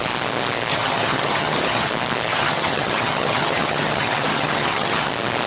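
Steady hiss of an off-brand USB-C to XLR adapter's noise floor, played back with a lot of gain. The hiss is high and even, much noisier than the other USB adapters tested, and it comes up a little just after the start.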